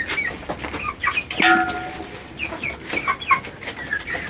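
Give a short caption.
Chickens clucking as they feed on scattered greens.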